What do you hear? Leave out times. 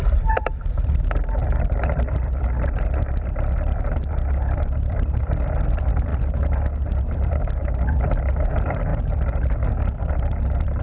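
Muffled underwater noise from a camera submerged in a swimming pool: a steady low rumble of moving water against the housing.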